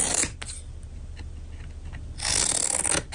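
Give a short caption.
Fabric scissors cutting through fused fabric and interfacing: a run of irregular crisp snips and slicing strokes.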